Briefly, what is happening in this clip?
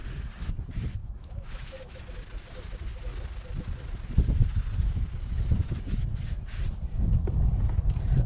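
A wet sponge scrubbing cleanser over a white window box, with small rubbing and handling noises.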